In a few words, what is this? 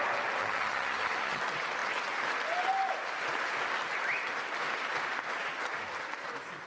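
audience applause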